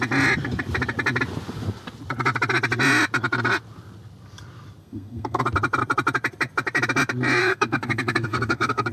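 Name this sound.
duck call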